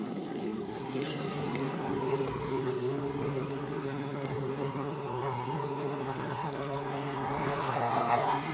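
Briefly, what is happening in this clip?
Engines and propellers of a radio-controlled scale OV-1 Mohawk model plane in flight.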